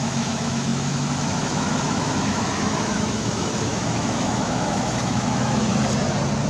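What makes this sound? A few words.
engine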